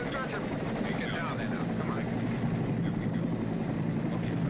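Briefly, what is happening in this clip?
A UH-1 Huey medevac helicopter's turbine and rotor making a loud, steady drone in flight.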